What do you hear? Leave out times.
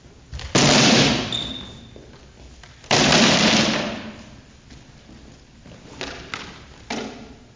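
Swords striking round wooden shields in a sword fight.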